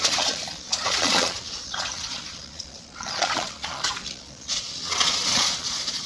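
Water splashing and sloshing in irregular surges about once a second, from people wading in a shallow muddy pond.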